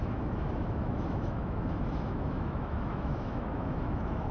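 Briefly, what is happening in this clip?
Steady low rumbling noise of wind buffeting the microphone, with faint small clicks of a cat chewing and licking wet food from a steel dish close by.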